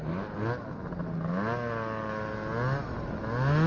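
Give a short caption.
Two-stroke Rotax 503 engine of a Polaris Indy Trail snowmobile, heard from the seat while riding.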